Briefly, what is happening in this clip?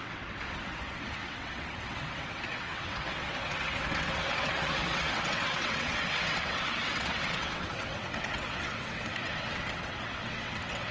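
HO scale model trains running on sectional track: a steady hiss of metal wheels rolling on the rails over a low electric-motor hum.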